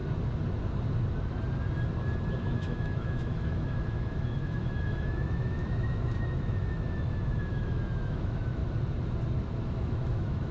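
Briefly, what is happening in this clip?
Boeing 747-400ERF freighter on final approach: a steady loud rumble of engines and airflow, with a faint high whine that slowly rises and falls.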